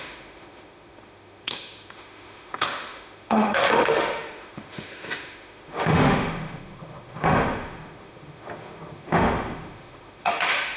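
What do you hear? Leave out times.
Metal suspension parts clinking and clunking as they are fitted onto a coilover top mount, a string of separate knocks with short ringing tails.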